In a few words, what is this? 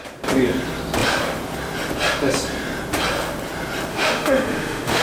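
medicine ball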